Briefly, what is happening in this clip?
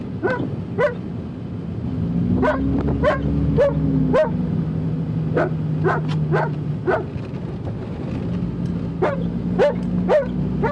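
Alaskan Malamute barking and yipping over and over in quick runs of short, sharp calls, with the car's engine humming steadily underneath.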